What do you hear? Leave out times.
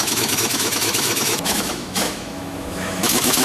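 Pneumatic impact wrench on test.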